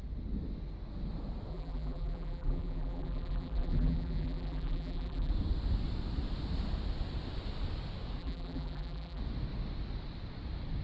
烏石鼻海堤, Changbin Township, Taitung County - Thunder and Waves
Thunder, Waves, Traffic Sound